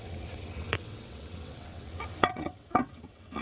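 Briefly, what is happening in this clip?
1997 American Standard Cadet 2 toilet flushing. A few clicks of the trip lever come first.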